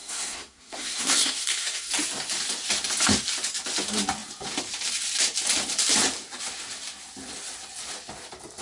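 Bubble wrap and packing material rustling and crackling inside a cardboard shipping box as it is rummaged through and a boxed item is pulled out. The sound comes as irregular sharp crackles, with the loudest a few seconds in and again around six seconds.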